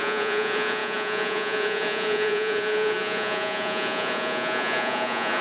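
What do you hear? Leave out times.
110 kW electric sawdust-making machine running while it crushes a wood log into sawdust.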